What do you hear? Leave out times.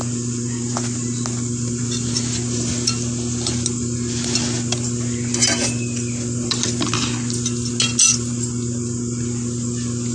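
A spoon clinking and scraping against a soup bowl: scattered sharp clinks.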